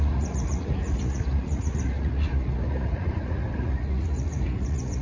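Bogie hopper wagons of a freight train rolling past with a steady low rumble. Over it, a bird chirps high and thin in quick groups of three or four, repeating about every half second, with a pause midway.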